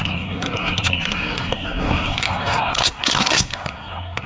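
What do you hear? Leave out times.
Footsteps crunching through dry grass.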